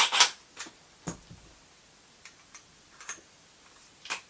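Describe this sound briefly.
A drill bit being fitted into a cordless drill's chuck.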